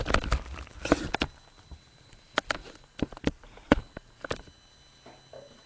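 A burst of knocks and scraping, then a handful of sharp separate clicks and taps: things being handled at a bathroom sink.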